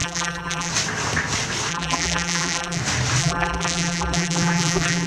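Hands scrubbing shampoo lather into a wet cat's fur, a soft wet squishing and crackle of foam. From about two seconds in a low, drawn-out growl from the cat joins it and holds almost to the end.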